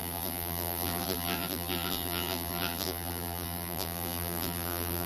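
Steady rushing noise of a gas wok burner under a steel wok, with a metal ladle clacking and scraping against the wok as fried rice is stir-fried; the clacks come in a quick cluster about one to three seconds in, then a few more spaced out.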